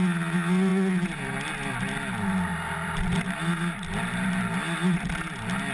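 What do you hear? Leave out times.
Honda CRF single-cylinder four-stroke motocross bike engine revving up and down as it is ridden around a dirt track, with wind buffeting the helmet-mounted camera.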